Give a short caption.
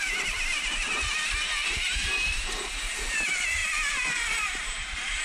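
Electric motor and gearbox of an RC4WD Miller Motorsports Pro Rock Racer RC crawler whining as it drives, the pitch wavering up and down as the throttle changes.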